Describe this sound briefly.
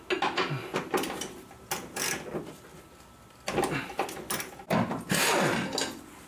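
Hand-tool work on small bolts: scattered clicks and metal clinks from a ratchet loosening the 10 mm fasteners of a car's plastic fender liner.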